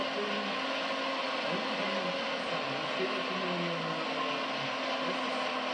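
Scale RC Liebherr R956 hydraulic excavator digging: a steady mechanical whirr from its hydraulic pump and drive, with the engine noise of its sound module, shifting slightly in pitch as the boom and bucket move.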